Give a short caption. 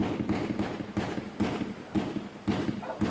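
Fireworks display.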